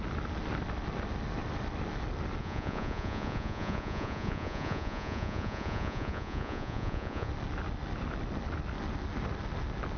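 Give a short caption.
Paramotor engine and propeller running steadily in flight, largely buried under heavy wind noise on the microphone.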